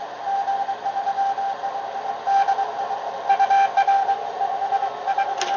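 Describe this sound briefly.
Morse code (CW) signal heard as a single steady beep of about 750 Hz, keyed on and off in dots and dashes: a UK amateur contact on the 20 m band.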